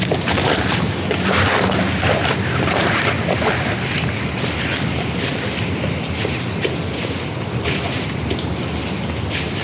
Sound effects > Human sounds and actions
walking slow mono
Walking slowly in the forest in mono
slow, walk, forest, mono